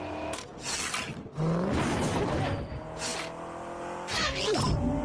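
Car engines running in a chase, with several sudden bursts of rushing noise from cars passing close, the loudest about two seconds in and again near the end.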